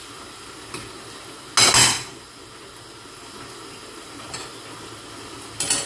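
Cooking utensil knocking against a pot while a sauté is stirred, with a loud double clatter about one and a half seconds in and a smaller one near the end, over a faint steady sizzle of frying.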